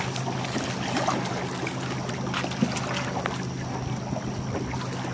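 Water lapping and trickling at a rocky shoreline, with scattered knocks and scrapes as a plywood boat is slid over the rock into the water.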